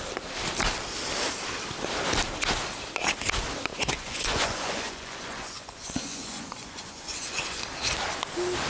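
Malanika puukko knife carving wood: a run of short scraping, shaving cuts, about two a second, with a sparser stretch after the middle.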